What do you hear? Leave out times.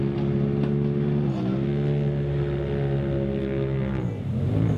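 Side-by-side UTV engine running hard at high revs, its pitch rising and falling with the throttle.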